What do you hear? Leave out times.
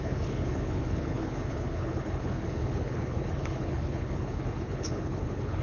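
Steady low diesel rumble from a Thai railway express train standing at the platform, with a steady high-pitched whine above it and a couple of faint ticks.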